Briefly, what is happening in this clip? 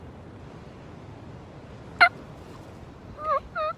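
Turkey yelps and clucks.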